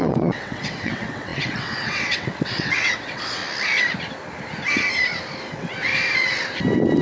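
A bird giving a series of harsh cawing calls, about one a second. Wind buffets the microphone at the very start, stopping abruptly, and again near the end.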